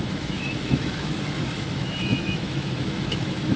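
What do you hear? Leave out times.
Steady car engine hum and rain noise heard from inside the car.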